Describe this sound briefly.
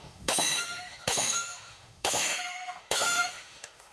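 Pistol shots fired in two strings during a practical shooting stage.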